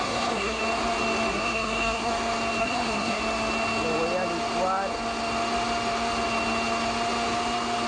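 Osterizer countertop blender motor running, blending chunks of chayote, red onion and garlic in water into a home remedy. It runs at a steady, unchanging pitch throughout.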